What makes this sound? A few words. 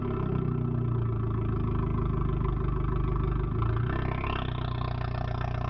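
car exhaust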